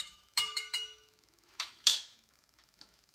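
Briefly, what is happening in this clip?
Wire whisk beating a thin vinegar-and-oil dressing in a stainless steel bowl, a fast rattling of wires against the metal.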